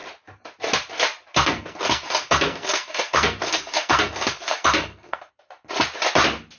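Zuru X-Shot Regenerator foam-dart blaster firing with a sharp plastic snap right at the start, followed by several seconds of fast plastic clicking and clattering as the blaster's mechanism is worked.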